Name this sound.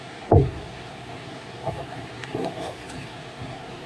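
chalice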